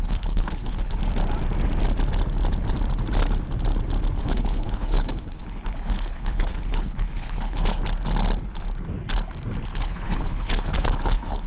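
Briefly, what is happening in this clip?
Mountain bike descending a dirt trail at speed: wind buffeting the camera microphone and tyres rolling over packed dirt, with frequent sharp knocks and rattles from the bike over bumps and jumps.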